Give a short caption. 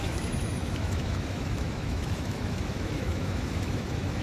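Lakeside ambience: a steady rush of wind and choppy lake water with a low rumble underneath.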